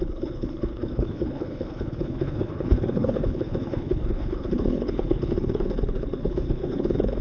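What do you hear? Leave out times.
Dirt bike engine running at low trail speed, its pitch wavering up and down with the throttle. Scattered knocks and rattles from the bike over the rough dirt trail.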